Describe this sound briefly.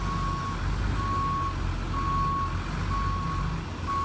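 SPARTA underground mining boom truck creeping onto a trailer, its back-up alarm beeping at a steady rate over the low running of its engine.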